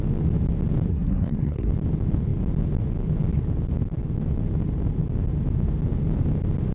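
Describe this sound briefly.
Jet airliner at takeoff thrust, heard from inside the cabin over the wing: a loud, steady deep rumble of the engines and airflow through the takeoff roll and lift-off.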